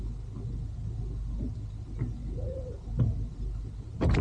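Water splashing near the end as a hooked fish is brought to the surface beside the landing net, over a steady low rumble of wind and sea. A short low humming sound comes a little past halfway.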